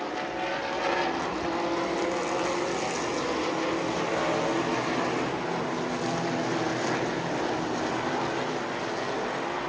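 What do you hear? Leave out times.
Super Late Model stock cars' V8 engines racing around an oval track, several engine notes rising and falling in pitch without a break.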